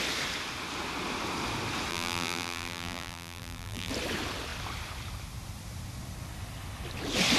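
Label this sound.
ocean waves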